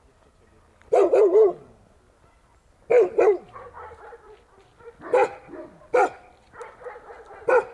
Kruhelska, Przemyśl, Poland - (69) Dogs barking on the way to The Tatars Barrow and The Zniesienie Hill
Binaural recording of dogs barking on the way to The Tatar's Barrow and The Zniesienie Hill.
recorded with Soundman OKM + Sony D100
sound posted by Katarzyna Trzeciak